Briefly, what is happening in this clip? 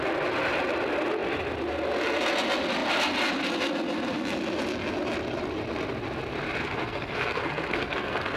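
Jet noise of an F-16 fighter flying a display overhead.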